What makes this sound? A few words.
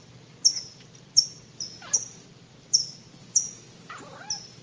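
bird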